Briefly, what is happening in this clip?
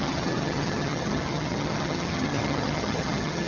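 Helicopter running nearby on the ground: a steady, loud engine and rotor noise with a thin, constant high whine.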